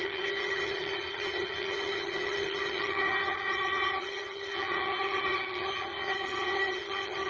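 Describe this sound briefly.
A few light handling clicks.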